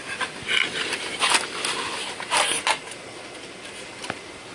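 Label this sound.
model train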